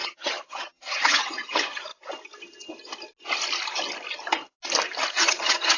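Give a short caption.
Water splashing and dripping in irregular bursts broken by short pauses, as hands work in it.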